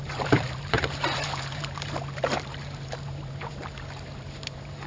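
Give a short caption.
A hooked redfish thrashing at the surface right beside a kayak as it is fought on rod and line: a series of sharp splashes.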